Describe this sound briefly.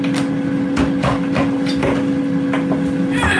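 A steady two-note hum from a running kitchen appliance.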